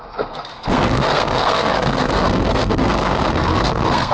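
Loud steady rush of vehicle and wind noise on a dashcam microphone, cutting in abruptly about a second in.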